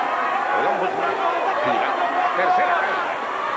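Men talking, the overlapping voices of a broadcast commentary with crowd noise behind.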